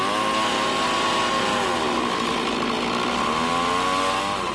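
Chainsaw engine running under load, its pitch falling over the first two seconds and climbing back as it works through the cut.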